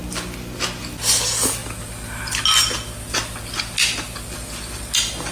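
A person quietly chewing a mouthful of stir-fried rice noodles, with soft mouth sounds and a few faint sharp clicks, the clearest about three and a half seconds in and again about five seconds in.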